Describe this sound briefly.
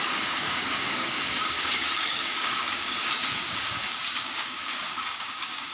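A diesel-hauled State Railway of Thailand passenger train rolls past close by on the adjacent track, its coaches' wheels rattling over the rails with a high squeal.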